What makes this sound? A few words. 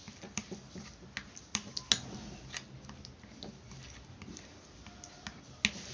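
spoon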